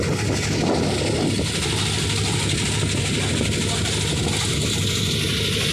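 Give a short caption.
Wooden river boat's engine running steadily under way, a constant low drone, with a steady rush of wind and water over it.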